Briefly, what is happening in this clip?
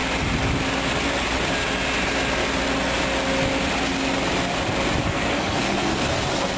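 Kobelco SK200 hydraulic excavator's diesel engine running steadily as the machine digs, swings and dumps soil into a dump truck's bed.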